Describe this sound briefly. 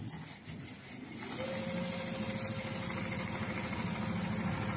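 Richpeace two-head computerised sewing machine running at speed, a steady mechanical rattle with a held whine.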